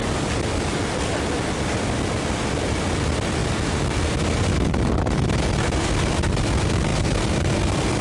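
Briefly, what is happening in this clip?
Steady drone of the jump plane's piston engine, heard from inside the cabin, mixed with a heavy rush of wind through the open door.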